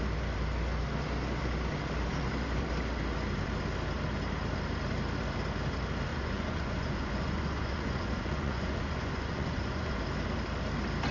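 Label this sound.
tractor engine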